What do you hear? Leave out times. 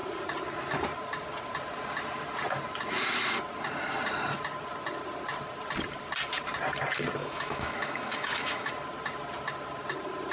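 Scattered light clicks and knocks of a small LED circuit board and other small items being handled and set down on a cluttered workbench, over a faint steady hum.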